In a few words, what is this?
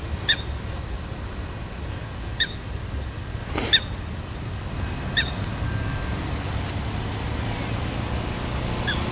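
goose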